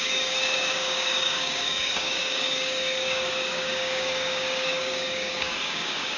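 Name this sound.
wet dry vacuum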